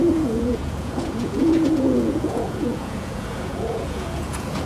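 Pigeons cooing in low, wavering phrases, repeated several times; the longest comes about two seconds in and a short one near the end.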